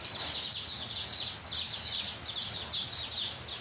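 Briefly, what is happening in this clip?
Many small birds chirping at once: a dense, unbroken chorus of quick, high, downward-sweeping cheeps.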